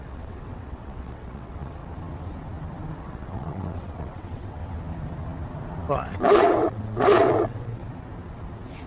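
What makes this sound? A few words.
dog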